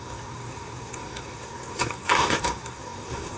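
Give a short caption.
Hand handling headlight wiring and a bulb socket inside a plastic lawn tractor hood: a few scattered clicks.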